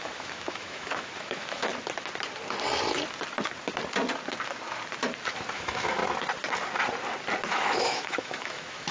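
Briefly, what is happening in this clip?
Instant ramen noodles being slurped from a cup in a few short bursts, among irregular sharp ticks.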